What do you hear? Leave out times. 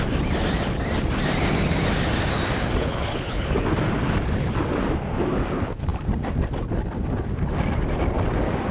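Wind buffeting a GoPro Hero 4 Session's microphone at snowboarding speed, with the snowboard hissing and scraping over groomed snow. The noise is loud and steady, with a rumbling low end.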